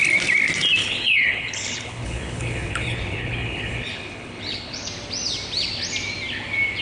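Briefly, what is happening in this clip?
Hot oil sizzling and crackling around breaded chicken cheese pockets frying in a pan.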